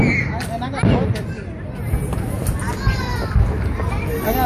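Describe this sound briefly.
Aerial firework shells bursting overhead, about seven sharp booms at uneven intervals.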